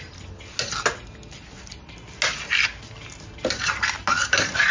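Metal spoon stirring a chicken curry in a stainless steel pan: short scrapes and several sharp clinks of the spoon against the pan.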